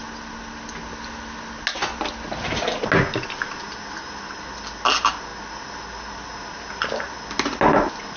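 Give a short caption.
Tableware being handled and set down on a kitchen counter: scattered clinks and knocks of ceramic bowls, a glass and a plastic container, with two longer noisy stretches of food or liquid being tipped out, and orange juice poured from a carton into a glass.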